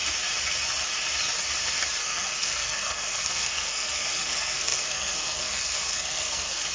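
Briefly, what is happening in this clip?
Ham slices sizzling as they fry in a nonstick pan.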